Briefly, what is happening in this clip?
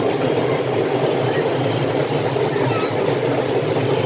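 Steady murmur of a large crowd talking and walking, many voices blended into one even din.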